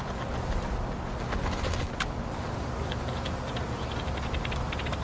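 Steady low outdoor rumble with scattered light clicks and ticks: a few sharp clicks about one and a half seconds in, then a quicker run of small ticks in the second half, from quail moving about on the coop's gravel floor.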